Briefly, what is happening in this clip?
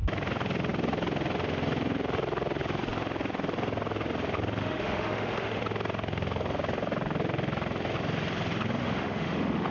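Sikorsky CH-53E Super Stallion heavy-lift helicopter in a hover and lift-off with an underslung load.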